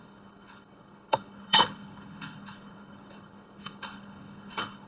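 Scattered faint clicks and taps of soya chaap pieces being handled on a ceramic plate, the sharpest a little under two seconds in, over a faint steady low hum.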